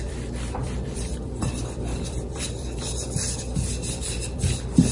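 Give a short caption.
Thin wooden rolling pin rolling out soft dough on a silicone baking mat.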